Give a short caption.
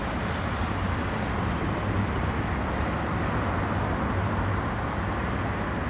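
Steady outdoor background noise: a low rumble under an even hiss that swells and eases gently, with no distinct single event.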